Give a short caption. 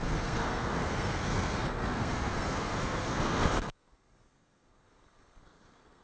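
Wind and motor noise rushing over the onboard camera microphone of a model airplane in flight: a loud, even roar with no clear pitch.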